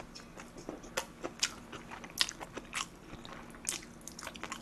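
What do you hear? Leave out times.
A person chewing and eating tuna kimchi fried rice and instant ramyeon close to the microphone. There are irregular wet mouth clicks and smacks, with no words.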